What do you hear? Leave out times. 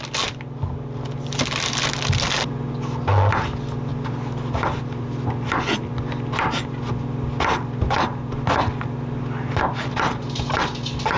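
Plastic bag crinkling as it is opened.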